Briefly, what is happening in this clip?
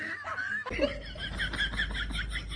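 Human laughter.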